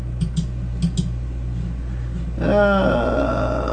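A few quick computer mouse clicks over a low steady hum, followed about two and a half seconds in by a drawn-out hesitant "uh".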